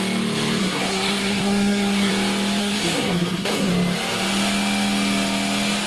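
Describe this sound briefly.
Electric jigsaw running and cutting a circular hole through a thick acacia (kikar) wood board, its motor hum steady with its pitch shifting slightly as the blade works round the curve.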